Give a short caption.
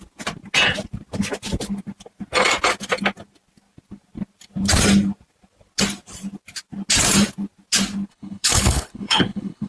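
Angle grinder cutting through steel square tube.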